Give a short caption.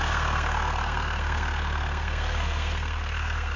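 Massey Ferguson MF50E backhoe's Perkins diesel engine running steadily.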